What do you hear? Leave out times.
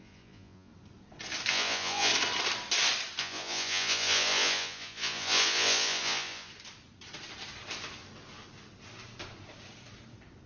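Tissue paper rustling and crinkling as it is handled and unfolded in a shoebox.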